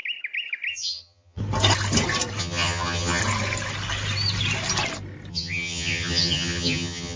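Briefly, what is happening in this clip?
Birds chirping, with a fast trill, over near silence.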